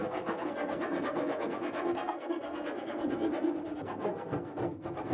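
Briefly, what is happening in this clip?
Small sanding block rasping back and forth along the freshly cut edge of a steel car bonnet panel, smoothing off the sharp burred edge of a vent hole. The fast scraping strokes run loud and continuous.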